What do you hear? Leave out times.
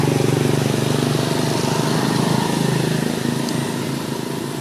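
A motor vehicle passing by.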